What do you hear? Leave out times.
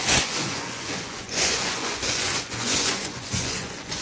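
Thin plastic grocery bags rustling and crinkling in irregular bursts as they are crammed by hand into a bag holder.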